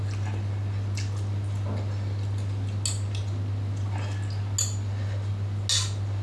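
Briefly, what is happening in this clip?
Metal spoon and fork clinking a few times against a glass bowl of meatball soup.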